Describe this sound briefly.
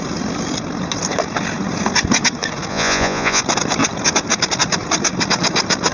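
Sanding block rubbed in quick back-and-forth strokes over rigid pink foam board, shaping a rebuilt foam nose: a fast, continuous rasping scratch.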